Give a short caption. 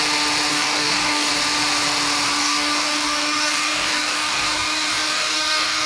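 Bosch GSB 120-LI 12 V cordless impact drill running steadily under load with a constant motor whine as a masonry bit bores into a plastered brick wall.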